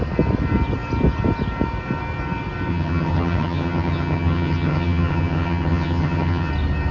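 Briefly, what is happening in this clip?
Metra bilevel commuter train rolling slowly through a grade crossing.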